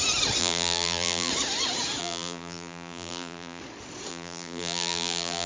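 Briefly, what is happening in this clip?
RC rock crawler's brushed electric motor and geared drivetrain whining, the pitch wavering up and down with the throttle as the truck crawls over rocks, over a steady high hiss.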